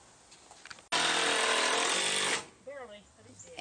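An electric drill-driver running in one loud burst of about a second and a half, starting and stopping abruptly, as it drives a screw.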